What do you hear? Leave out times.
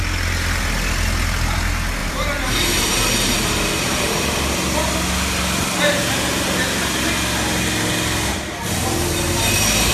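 A heavy motor vehicle running close by on the street.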